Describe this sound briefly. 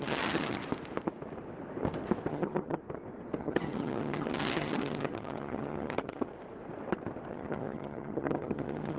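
New Year fireworks and firecrackers going off all over a city at once: a dense, unbroken crackle of bangs and pops.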